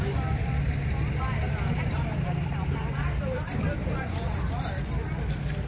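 Outdoor background: a steady low rumble with faint, distant voices chattering.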